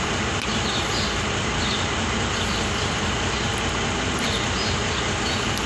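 Two short sharp clicks, one about half a second in and one near the end, from pliers snipping and stripping a copper wire, over a steady background hiss.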